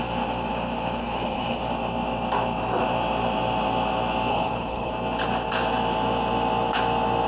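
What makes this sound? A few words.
electric motor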